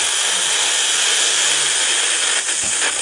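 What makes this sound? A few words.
scream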